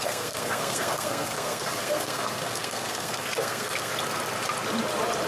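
Hush puppy batter deep-frying in a pot of hot peanut oil: a steady sizzle of bubbling oil with many small crackles and pops.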